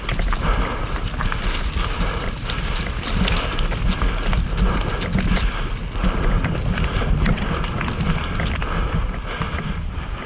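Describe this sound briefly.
Wind buffeting the camera microphone while mountain bike tyres roll over a leaf-covered dirt trail, with scattered sharp knocks and rattles from the bike over the bumps.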